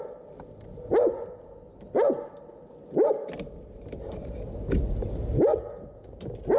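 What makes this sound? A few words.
dog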